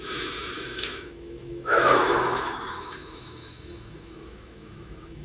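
A person's breath in an otherwise near-silent room: one soft exhale, like a sigh, about one and a half seconds in, fading over most of a second.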